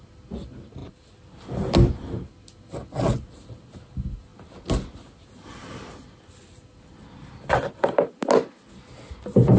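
Handling noise from a rug-making frame and the hessian coming off it: scattered knocks, then a quick run of about four sharp clicks near the end, the loudest sound here, and a heavier thump just after.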